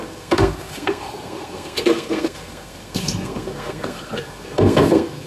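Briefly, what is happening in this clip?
Plastic parts of a Nespresso Lattissima coffee machine being handled: the drip tray sliding out, and the clear water tank lifted off and set down on the counter, in a string of separate clicks, knocks and rattles.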